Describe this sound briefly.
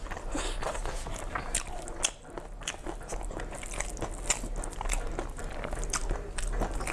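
A person chewing and crunching mouthfuls of rice and fried food eaten by hand, with a dense run of crisp clicks and crackles throughout.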